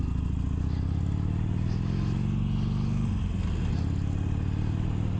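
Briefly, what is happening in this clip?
Harley-Davidson Iron's V-twin engine with Screamin' Eagle slip-on exhausts, clatter and scraping as the rider gets going.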